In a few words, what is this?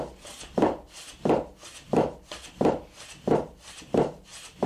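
kitchen knife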